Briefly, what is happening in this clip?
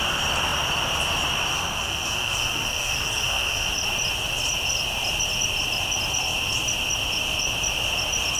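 Night insect chorus of crickets.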